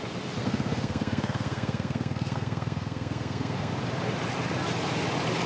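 An engine running with a fast, even putter that comes in about half a second in, over a steady hiss.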